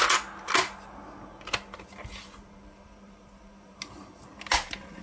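A series of sharp plastic clicks and handling noises from a FiiO CP13 cassette player as a cassette is loaded and the cassette door is snapped shut. Three clicks come close together in the first second, one more follows, and two come near the end.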